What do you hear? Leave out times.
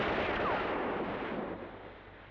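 Automatic gunfire in long bursts.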